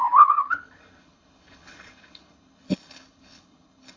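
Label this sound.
whistling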